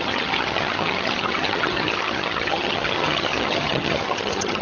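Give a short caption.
Shallow rocky creek running over stones in small cascades: a steady rush and trickle of water.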